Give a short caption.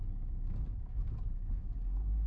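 Car driving along a road, heard from inside the cabin: a steady low rumble of engine and tyres.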